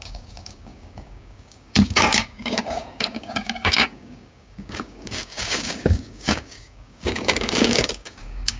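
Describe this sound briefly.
Scattered small clicks and taps, with a few brief scraping, rustling bursts, from small smartphone parts and tools being handled during a board swap.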